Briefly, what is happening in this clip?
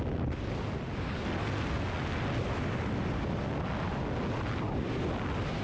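Freefall airflow blasting across a GoPro's microphone: a loud, steady rush of wind noise.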